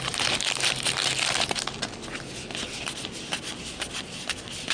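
Trading-card pack wrapper crinkling as it is torn open and pulled off. From about two seconds in come lighter clicks of the cards being handled and thumbed through.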